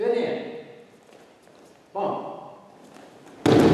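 One heavy thud about three and a half seconds in, the loudest sound here: a judoka thrown with a hip throw landing on the judo mats.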